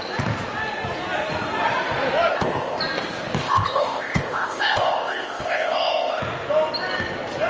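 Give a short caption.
Gym sound of a basketball game: people talking and calling out throughout, with a basketball bouncing on a hardwood floor now and then, all echoing in a large hall.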